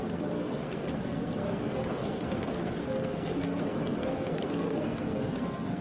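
Busy exhibition-hall background: a steady murmur of crowd chatter and hall hum, with scattered light clicks in the first few seconds.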